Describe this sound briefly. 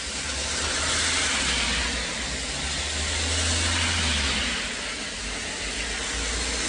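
Cars driving past on a rain-soaked road, their tyres hissing through standing water over a low engine rumble.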